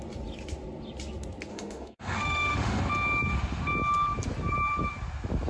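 A reversing alarm beeps four times at one steady pitch, evenly spaced a little under a second apart, over a low outdoor rumble. Before it, about two seconds in, the sound cuts out briefly.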